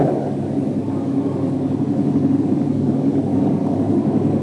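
Steady low hum with several held tones underneath an old sermon recording, with a short falling sound at the very start.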